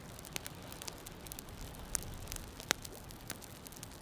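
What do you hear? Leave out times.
Small campfire of split kindling crackling.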